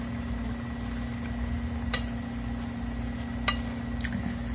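A metal spoon clinking sharply against a plate twice, about two and three and a half seconds in, with a fainter clink near the end, over a steady low hum.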